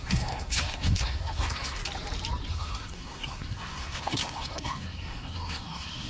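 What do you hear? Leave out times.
Fishing net being hauled by hand into a fibreglass outrigger canoe, with water splashing and dripping off the net.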